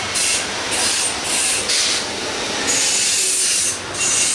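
Busy street traffic noise: a continuous rumble with repeated bursts of high hiss coming and going every second or so.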